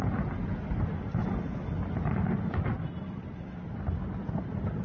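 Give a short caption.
Aerial fireworks shells bursting far off: a continuous low rumble of overlapping booms.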